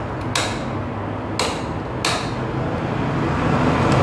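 Three sharp clicks in about two seconds from the ignition and starter switches of a BMW R1200GS Adventure with a completely dead battery; the engine does not crank.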